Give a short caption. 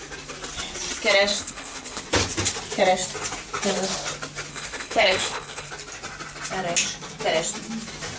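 A dog panting.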